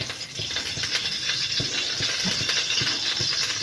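Oil sizzling faintly in a steel kadhai on a gas stove: a steady high hiss with small scattered crackles.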